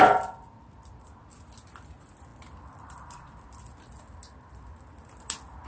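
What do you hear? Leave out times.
Small twig fire crackling.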